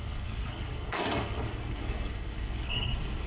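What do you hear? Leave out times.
Nissan forklift engine running steadily, with two sharp knocks.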